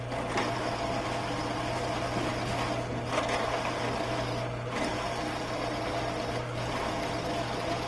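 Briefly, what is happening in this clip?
Millrite milling machine's motor and spindle running while drilling into steel box tubing.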